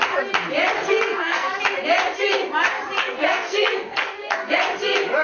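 A group of people clapping their hands in a steady, even beat while women's voices sing along.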